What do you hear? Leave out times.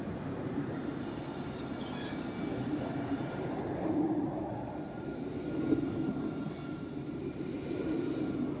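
Tram running on its rails.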